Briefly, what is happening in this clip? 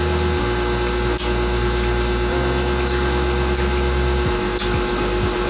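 Steady hum of an electric fan running.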